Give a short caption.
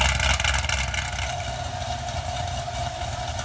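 LS7 V8 of a C6 Corvette Z06, fitted with headers, an X-pipe and a Mild to Wild muffler mod, idling loudly and unevenly just after a cold start.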